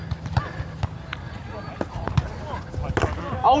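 A volleyball being struck in play on a grass court: one sharp smack a little after three seconds in, with a few lighter taps before it.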